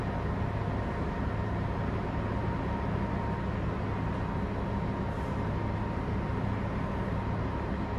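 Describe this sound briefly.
Gate of a Timpte hopper-bottom trailer being cranked open by hand to unload into a receiving pit.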